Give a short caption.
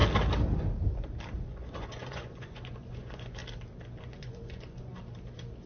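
Plastic ground-beef tube wrapper and thin plastic gloves crinkling faintly as the raw meat is squeezed out of the package.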